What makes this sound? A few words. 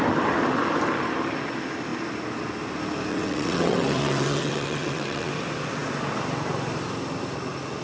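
traffic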